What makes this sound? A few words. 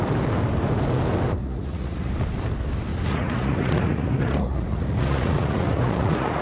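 wind noise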